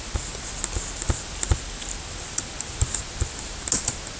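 Scattered light clicks of a computer mouse and keyboard, with two sharper clicks in quick succession about four seconds in.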